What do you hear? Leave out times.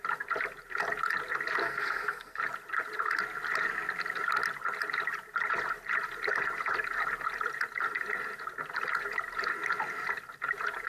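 Water lapping and splashing against the hull of a Laser sailing dinghy under sail, an irregular run of small slaps and gurgles.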